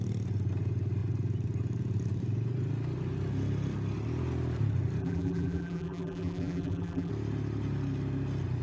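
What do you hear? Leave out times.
ATV engine running steadily under the rider.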